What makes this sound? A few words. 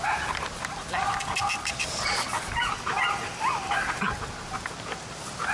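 dog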